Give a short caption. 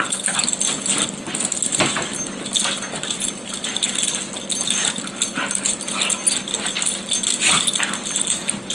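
Small dogs play-wrestling, with soft dog vocalisations and scuffling in short, irregular bursts throughout.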